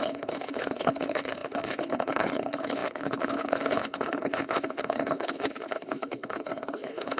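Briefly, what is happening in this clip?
Crab and corn kernels cooking in oil in a covered clay pot, giving a steady, dense sizzling crackle.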